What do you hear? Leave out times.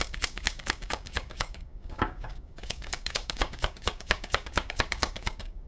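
A deck of tarot cards shuffled by hand: a rapid, dense run of light card clicks, broken by a few short pauses.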